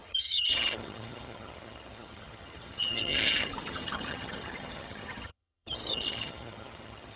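Seagull cries, three short calls a few seconds apart, over a steady wash of beach surf.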